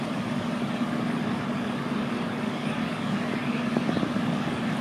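A steady low engine hum from a distant vehicle, with a faint rapid high ticking above it.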